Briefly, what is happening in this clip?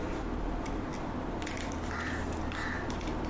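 Small utility knife blade scraping and nicking the bark off the stem of a guava cutting.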